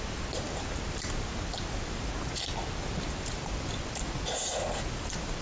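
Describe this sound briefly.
Close-miked chewing of spicy ramen noodles: irregular short wet clicks and mouth smacks over a steady low hum.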